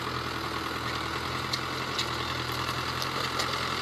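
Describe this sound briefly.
New Holland 80-66S tractor's diesel engine running steadily under load while it pulls a disc plough through the soil.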